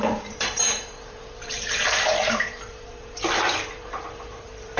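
Steel vessels clinking sharply together, then water poured from a steel tumbler into a steel cooking pot in two pours, with a light knock of metal near the end.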